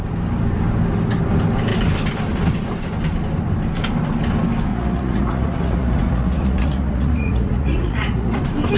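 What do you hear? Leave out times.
Diesel city bus engine running as the bus drives along, heard from inside the cabin, with occasional clicks and rattles.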